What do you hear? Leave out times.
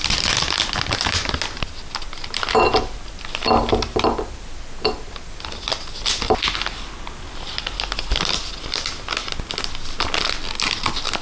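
Hands crinkling and tearing open plastic candy pouches.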